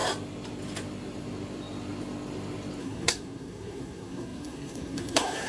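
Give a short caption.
Metal ladle clinking and scraping against an aluminium cooking pot and a metal bowl as chicken curry is spooned out, in irregular knocks and clinks over a steady low hum.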